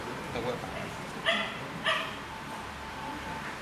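A dog barking twice, about half a second apart, a little over a second in.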